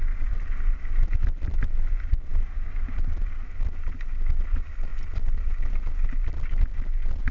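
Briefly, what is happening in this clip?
Mountain bike riding down a rough gravel dirt track.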